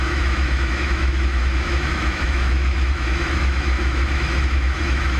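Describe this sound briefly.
Light propeller airplane in steady level flight: an unbroken engine-and-propeller drone with rushing air noise over it.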